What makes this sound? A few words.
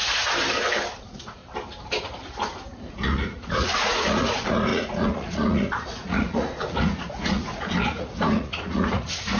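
pig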